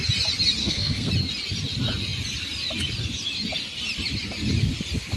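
Wind gusting on the microphone in an open field, with many small birds chirping in the background.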